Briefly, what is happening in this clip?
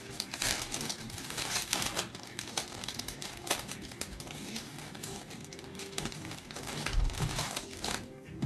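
Plastic wrappers of Panini Prizm basketball card packs crinkling and tearing as packs are ripped open and handled, in irregular bursts of crackling.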